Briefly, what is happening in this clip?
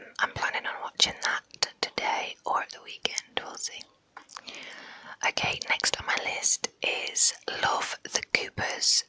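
A woman whispering close into a small clip-on microphone, with short pauses and small sharp clicks between words.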